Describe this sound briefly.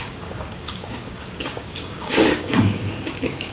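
Close-up eating sounds of a man eating rice by hand off a banana leaf: chewing, wet lip smacks and the squish of curd rice being squeezed in the fingers, with irregular clicks and a few louder smacks.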